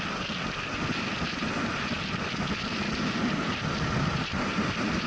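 Steady road and wind noise from a vehicle driving at speed on a highway, as picked up by an on-board camera: an even hiss with no distinct events.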